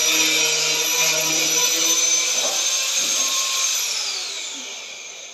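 Handheld electric cutting tool running free at full speed, then switched off about halfway through, its whine falling in pitch and fading as the blade spins down.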